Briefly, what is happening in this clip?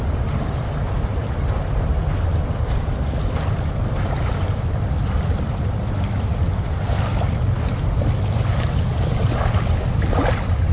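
Insects chirping.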